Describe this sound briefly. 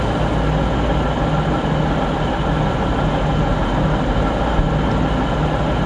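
V/Line VLocity diesel railcar idling steadily: a constant low engine hum with faint steady higher tones.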